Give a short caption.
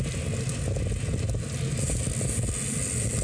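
Steady low rumble of wind and road noise from riding along a city street, with no distinct events standing out.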